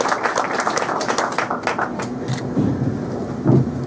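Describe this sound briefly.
Audience applauding.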